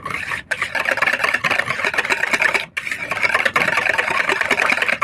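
Hand wire whisk beating fresh cream and curd in a bowl: a fast, steady scraping rattle of the wires against the bowl, stopping for a moment twice.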